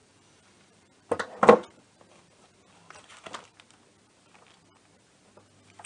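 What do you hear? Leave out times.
Workbench handling noises.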